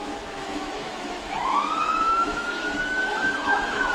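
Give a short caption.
Emergency vehicle siren giving short rising whoops.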